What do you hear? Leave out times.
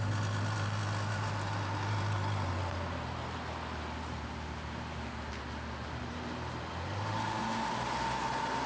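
Ferrari FF's V12 engine idling with a steady low hum.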